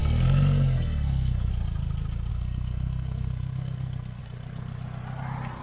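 A Reliant Rialto three-wheeler's small four-cylinder engine revs up as the car pulls away, then its note fades steadily as it drives off.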